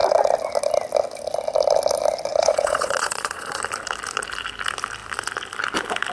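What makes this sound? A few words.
pouring water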